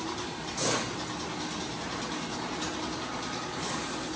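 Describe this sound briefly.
Arrow suspended roller coaster machinery running as a train leaves the station and climbs the lift hill.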